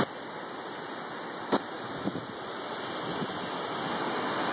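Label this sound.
ocean waves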